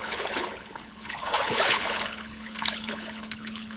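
Water sloshing and splashing around the legs of hunters wading through knee-deep flooded timber, coming in uneven swells, loudest about halfway.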